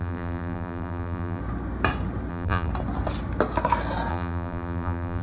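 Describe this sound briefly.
Metal slotted spoon scraping and clinking in a stainless steel mixing bowl as roasted Brussels sprouts and diced apple are scooped out.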